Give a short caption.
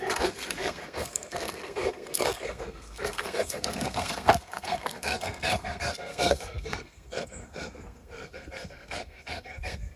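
A Saint Bernard panting hard, with steps crunching on a dirt and gravel path.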